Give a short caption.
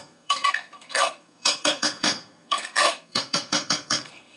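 A metal utensil scraping and knocking against the inside of a tin can, many quick strokes in clusters with short pauses, as sticky condensed soup is scraped out.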